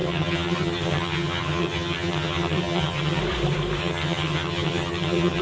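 Drum-style chicken plucker running: a steady motor hum as its rubber-fingered drum spins, with water spraying and the chickens tumbling inside.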